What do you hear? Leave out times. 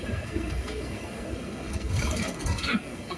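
Low, steady rumble of a large road vehicle driving on a wet road, heard from inside the cab.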